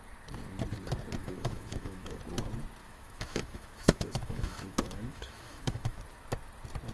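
Computer keyboard being typed in short, irregular runs of clicks, the sharpest click about three and a half seconds in.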